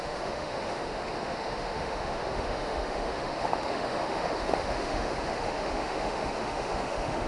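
River water rushing steadily, with a couple of light ticks about halfway through.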